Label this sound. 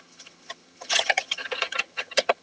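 soldering torch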